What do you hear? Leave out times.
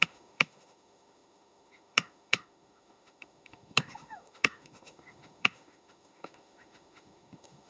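Cleaver chopping raw squirrel meat on a thick wooden plank.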